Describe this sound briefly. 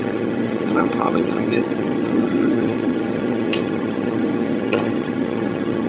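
Steady low hum of the meeting room's background, with a few short sharp clicks from a laptop's touchpad as files are opened.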